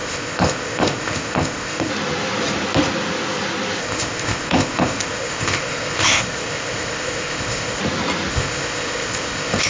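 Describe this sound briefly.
Chef's knife chopping down onto a plastic cutting board while dicing boiled pig heart: about ten sharp, single knocks at irregular intervals, over a steady faint background hum.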